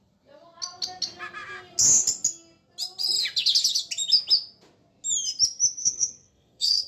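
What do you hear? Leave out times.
Caged orange-headed thrush singing.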